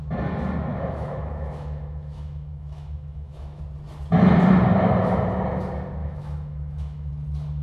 鐵漢堡, Lieyu Township - Underground tunnels
Analog mines, Abandoned military facilities
Zoom H2n MS +XY
福建省, Mainland - Taiwan Border, 4 November 2014